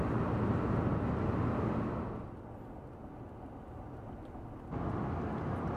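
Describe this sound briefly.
Steady road and wind noise of a pickup truck driving at highway speed, heard from inside the cab.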